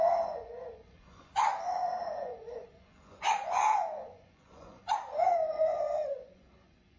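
French bulldog howling: four drawn-out howls, each about a second long and sliding down in pitch at the end.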